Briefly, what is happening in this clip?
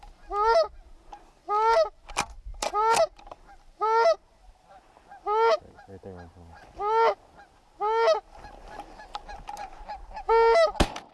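Goose call blown in a steady run of Canada goose honks and clucks, single notes and quick doubles and triples, to lure an incoming goose.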